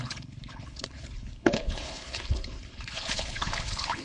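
Hands groping and splashing in shallow, muddy ditch water, with scattered small splashes and one sharp splash about one and a half seconds in.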